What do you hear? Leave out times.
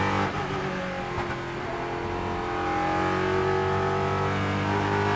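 Ford GT GT1 race car's 5.3-litre Roush Yates V8, heard from inside the cockpit, accelerating hard through the gears, its pitch climbing and dropping back at each upshift.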